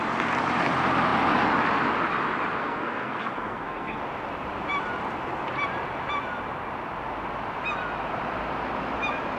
The gigantic cathedral with the park across the street is silenced. No one in sight, only the wind and birds passing by.
Northern Ireland, United Kingdom